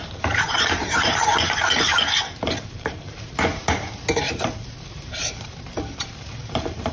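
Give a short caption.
Steel spoon stirring and scraping hot roasted besan and ghee around a stainless steel kadhai.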